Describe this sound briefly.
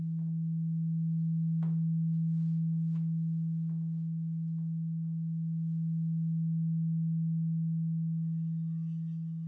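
Quartz crystal singing bowls ringing.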